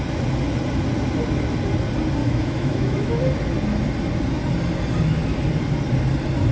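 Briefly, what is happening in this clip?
Car engine and drivetrain running at low speed, heard from inside the cabin, with a steady low hum.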